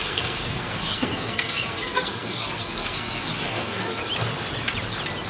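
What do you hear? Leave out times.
Outdoor ambience of birds chirping and trilling in short repeated phrases over a steady low rumble, with a few faint thumps.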